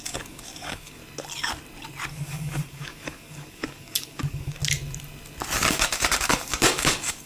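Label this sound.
ice chewing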